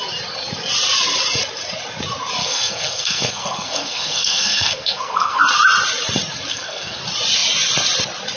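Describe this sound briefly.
Khesari dal fritter batter sizzling in hot oil in a kadai.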